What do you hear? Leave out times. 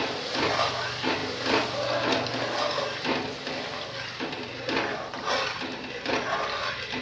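Milk poured slowly into a hot kadhai of ghee-roasted moong dal, sizzling and bubbling with irregular crackles, while a metal spatula stirs against the pan. A low steady hum runs underneath.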